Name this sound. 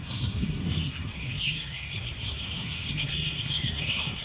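birds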